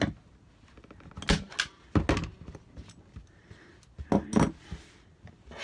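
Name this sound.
scissors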